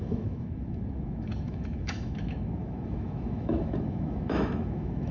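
Bed-rail frame pipes being handled and pulled apart at their joints: light scraping, a small click about one and a half seconds in, then two louder sharp clacks near the end.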